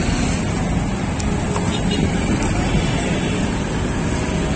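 Steady street traffic noise from passing vehicles.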